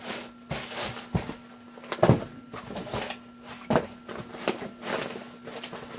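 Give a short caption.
Rustling and crinkling of plastic wrapping, a fabric case and cardboard packaging being handled and unpacked by hand, with a few sharp knocks.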